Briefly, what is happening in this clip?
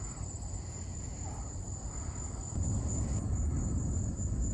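Steady high-pitched trilling of an insect chorus, pulsing evenly throughout.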